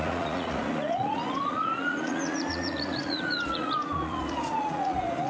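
Fire tanker truck's siren wailing: one slow rise and fall in pitch, then starting to climb again near the end. Quick high chirps sound briefly above it, over a steady rumble of engine and traffic.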